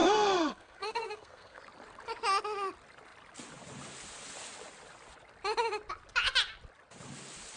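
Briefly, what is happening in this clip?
High-pitched squeals and shouts with swooping pitch, several short ones in a row, from children riding a rubber ring over waves.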